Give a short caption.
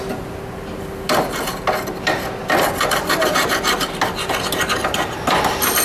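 Hand wrench working a bolt on the underside of a van.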